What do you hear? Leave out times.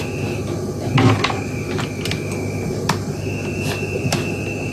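Hands handling a capacitor and multimeter test leads on a cutting mat: a rustle.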